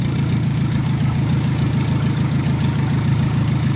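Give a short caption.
Volkswagen TDI PD diesel engine running with its exhaust open in the engine bay.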